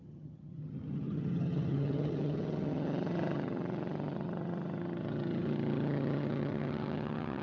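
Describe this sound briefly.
Nissan Titan's 5.6-litre V8 through a Flowmaster FlowFX cat-back exhaust, accelerating through the gears.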